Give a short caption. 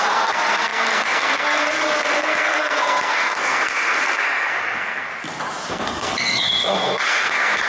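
Table tennis ball clicking off rackets and bouncing on the table during doubles rallies, amid voices in a large hall.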